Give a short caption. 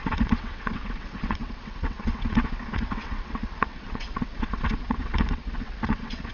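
Wind buffeting the microphone of a bike-mounted GoPro as it rides along, with irregular rattles and knocks from the bicycle and camera mount over the road surface.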